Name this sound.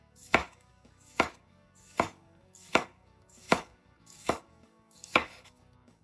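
knife chopping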